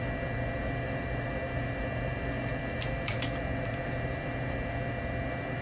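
Steady low hum of a computer setup picked up by the microphone. About three seconds in, a few faint clicks come from the computer's keyboard.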